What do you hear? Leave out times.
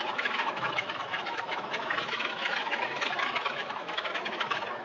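Fast, continuous typing on a full-size non-mechanical keyboard.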